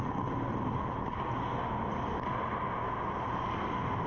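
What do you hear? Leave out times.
Steady noise of an indoor ice rink during hockey play: a continuous even hum and hiss with no distinct puck or stick hits standing out.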